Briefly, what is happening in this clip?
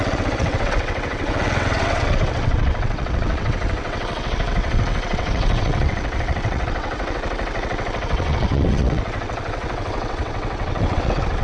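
KTM 690 Enduro R's single-cylinder engine running steadily at low revs.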